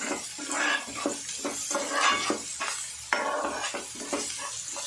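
A slotted spatula stirring and scraping chopped onions and spice powders around a non-stick frying pan, in quick, irregular strokes against the pan.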